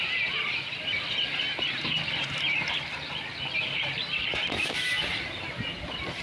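Many small birds chirping steadily in the background, with a couple of short knocks about four and a half seconds in.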